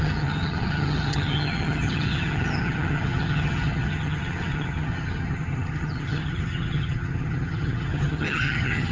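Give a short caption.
Outdoor ambience: small birds chirping on and off over a steady low rumble, with a louder low thud late on.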